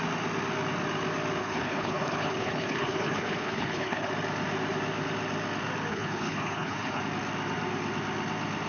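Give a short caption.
New Holland T6.180 tractor engine running steadily while pulling a mounted reversible plough.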